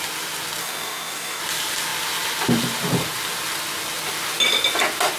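Kefir pancake batter frying in hot vegetable oil in a frying pan: a steady sizzle. There is a click at the start, a short rattle in the middle and a few sharp clinks near the end.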